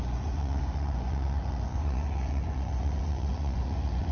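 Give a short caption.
Ford 8000 water truck's Caterpillar diesel running steadily under load, driving the PTO water pump, with the hiss of water jetting from the roof-mounted cannon.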